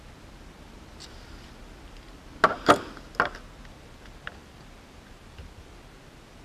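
Soldering iron and tools being handled on a workbench: three sharp knocks and clicks in quick succession about two and a half seconds in, the middle one loudest, then one faint click a second later.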